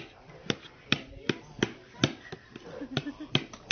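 Kitchen knife chopping vegetables, a sharp knock against the surface beneath with each stroke, about two or three strokes a second. Faint voices talk softly in the middle.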